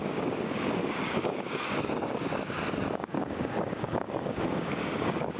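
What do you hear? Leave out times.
Small waves breaking and washing up a gritty sand beach, a steady hiss of surf and foam.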